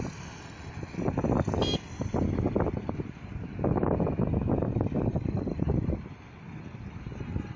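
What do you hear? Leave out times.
Wind buffeting the microphone in irregular gusts, loudest in the first part, over steady traffic noise; later two passing engines swell and fade.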